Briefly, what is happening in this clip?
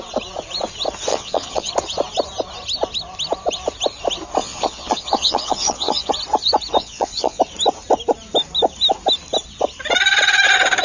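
A hen sitting on her nest clucks in quick, even runs, with chicks peeping faintly and high. Three loud, drawn-out chicken calls stand out.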